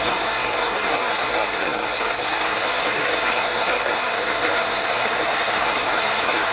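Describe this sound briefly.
Phoenix Evolution 2600 electric RC glider in flight, heard from onboard: a continuous rushing noise with a faint wavering hum underneath.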